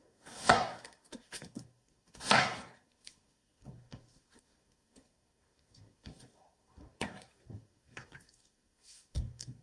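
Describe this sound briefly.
Kitchen knife cutting through peeled yam and knocking on a wooden cutting board.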